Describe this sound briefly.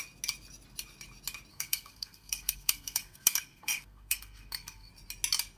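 Metal spoon stirring an oil-and-vinegar dressing in a small ceramic cup, clinking rapidly and irregularly against the cup's sides.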